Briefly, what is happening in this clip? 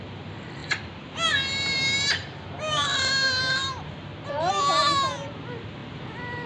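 Young infant crying during a nasal swab.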